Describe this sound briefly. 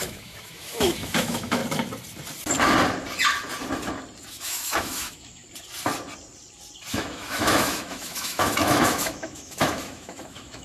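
Irregular knocking and clattering of objects being handled.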